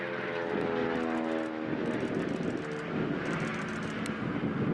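Cessna R182 RG single-engine propeller plane passing low overhead, its engine and propeller droning with a pitch that drops slightly as it goes by, then blending into a rushing noise in the second half.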